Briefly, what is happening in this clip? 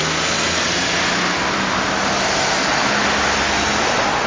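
Yamaha XJR400R-III's air-cooled inline-four idling steadily through a WR'S aftermarket silencer.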